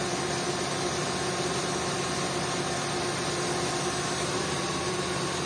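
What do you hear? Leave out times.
Diesel engine of an XCMG 50-ton mobile truck crane running loud and steady at an even speed.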